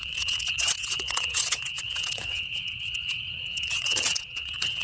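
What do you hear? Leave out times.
A chorus of frogs calling steadily, a constant high-pitched trilling, with scattered clicks and plastic rustles of a knife being set down and a cordage jar being handled.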